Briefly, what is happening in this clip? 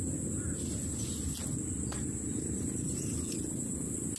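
Outdoor swamp ambience: a steady low wind rumble on the microphone and a steady high insect drone, with five sharp clicks scattered through from the angler's baitcasting reel as a frog lure is cast and worked over the lily pads.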